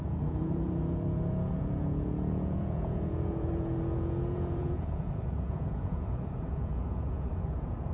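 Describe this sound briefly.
Chevrolet C8 Corvette's 6.2-litre V8 heard from inside the cabin, pulling hard after a kickdown to fourth gear at highway speed.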